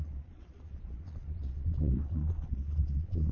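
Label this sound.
footsteps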